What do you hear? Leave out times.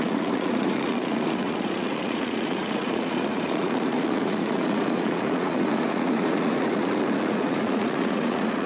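Small 100 cc engine and propeller of a homemade airboat running steadily.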